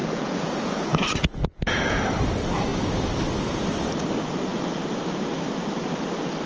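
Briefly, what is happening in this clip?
Steady rush of a shallow stream running over riffles and rocks.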